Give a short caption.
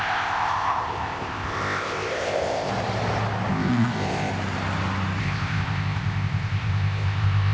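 John Deere combine harvester running while cutting grain.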